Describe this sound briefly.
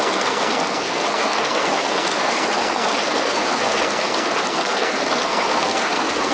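Steady rushing of river water, an even hiss that holds without a break.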